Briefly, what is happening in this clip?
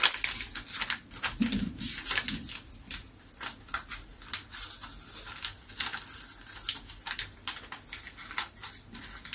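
A square sheet of origami paper being folded and creased by hand: irregular, faint rustling and crinkling with short sharp crackles as folds are pressed flat.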